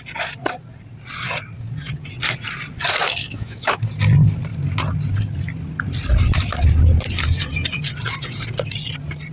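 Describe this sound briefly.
Paper packet of slate pencils being handled and opened: irregular crinkling and rustling of the paper, with light clicks of the slate pencils knocking together.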